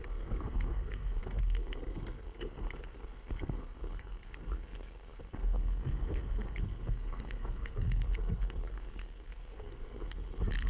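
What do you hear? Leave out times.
Water splashing and lapping around a kayak under way, with a gusting low rumble of wind on the microphone.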